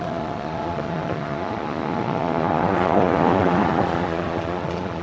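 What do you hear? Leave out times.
Outdoor warning sirens holding two steady tones over a rushing background.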